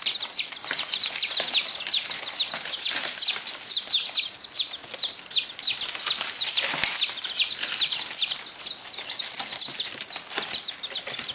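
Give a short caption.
A brood of baby chicks peeping.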